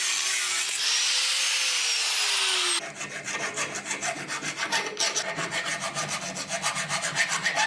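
Angle grinder grinding a small metal bracket for about three seconds, its motor pitch rising and then falling. Then a hand file rasps over the bracket in quick repeated strokes, thinning to a few strokes near the end.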